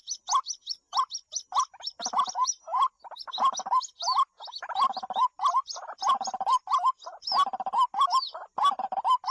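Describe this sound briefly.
White-breasted waterhen (ruak-ruak) chicks calling for the hen.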